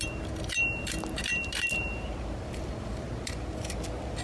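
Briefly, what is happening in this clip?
Metal hand trowel digging into gravel and soil, scraping and clinking against the stones in irregular sharp clicks as gravel is pushed aside.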